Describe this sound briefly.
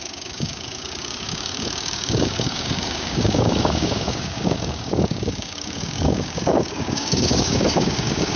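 Fiat tractor engine running while its front-mounted wheat reaper cuts.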